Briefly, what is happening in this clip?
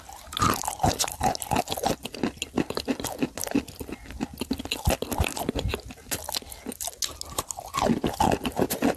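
Crunching and chewing of pieces of pressed Turkestan clay dipped in clay paste: dense crisp crackles as each bite breaks up between the teeth.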